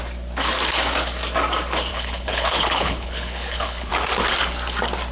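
Plastic lure packaging rustling and clattering as it is rummaged through and picked up, in a few short irregular bursts, over a low steady hum.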